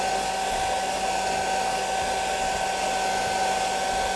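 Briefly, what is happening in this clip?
Hair dryer blowing steadily: an even rush of air with a constant motor whine.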